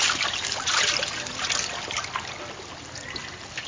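Light splashing and trickling of pond water, busiest in the first second or so, then dying down to a faint hiss.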